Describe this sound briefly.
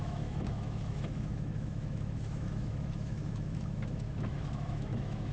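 Steady low hum of a car's engine and road noise heard inside the cabin.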